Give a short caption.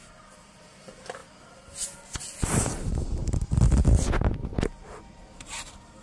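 Handling noise.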